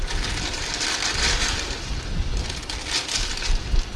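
Plastic instant-noodle packet crinkling and dry noodle blocks crumbling as they are broken by hand into a pan of boiling broth, coming in uneven bursts of crackle.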